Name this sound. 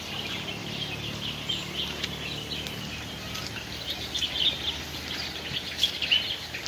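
birds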